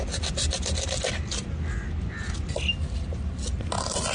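Vegetables being cut into small pieces with a blade: a quick run of short crisp cuts, then a few scattered ones, with a louder scraping burst near the end.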